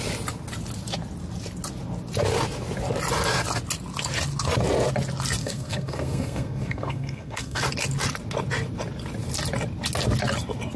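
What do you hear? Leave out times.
Close-up chewing and biting of pepperoni pizza, with irregular crunches and wet mouth sounds, over a faint low steady hum.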